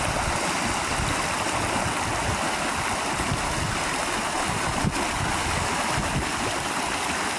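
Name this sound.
waterfall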